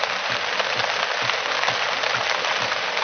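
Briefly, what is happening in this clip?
Steady rain falling, an even hiss full of fine patter.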